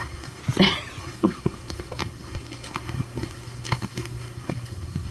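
Chihuahua puppies playing and mouthing plush toys: scattered small taps, scuffles and chewing sounds, with one louder click about half a second in.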